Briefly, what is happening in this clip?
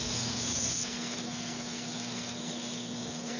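Corded Dremel rotary tool grinding a blue-and-gold macaw's claws: a steady motor whine under gritty sanding noise.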